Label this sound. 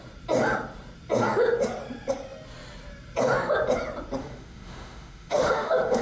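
woman crying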